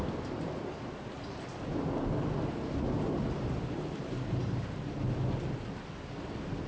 大仁街, Tamsui District - Rain and Thunder
Rain and Thunder
Zoom H2n MS+XY